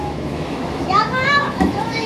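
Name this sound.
child voice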